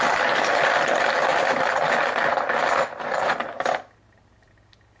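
Poker chips clattering and rattling against each other as a hand stirs them around in a plastic bucket. The rattling thins out and stops about four seconds in.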